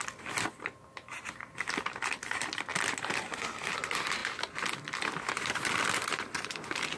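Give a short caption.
A white plastic poly mailer crinkling and rustling as it is handled, cut along one edge with scissors, and torn open by hand, with irregular crackles throughout.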